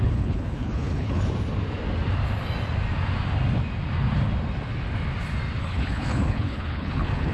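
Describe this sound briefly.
Double-stack intermodal freight train's container cars rolling past, their wheels on the rails making a steady low rumble.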